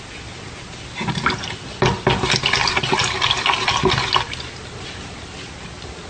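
Spoon dropping peanut butter into melted coconut oil in a glass measuring cup and stirring it: a sharp clink against the glass about two seconds in, then quick small clinks and wet sloshing that stop about four and a half seconds in.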